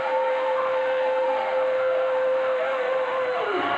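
Noise of a large congregation in a hall, over which one long, steady, high note is held and then drops sharply in pitch and stops near the end.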